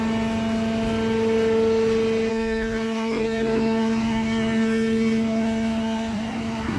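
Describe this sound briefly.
Automatic hydraulic baler running.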